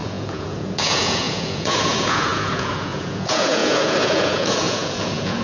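Badminton racket smashing a shuttlecock: four sharp hits, the last two loudest, each echoing in a large hall.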